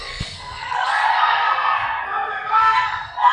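Players and spectators shouting in an echoing gymnasium during a volleyball rally, with the thuds of the ball being played. One voice rises into a shout near the end.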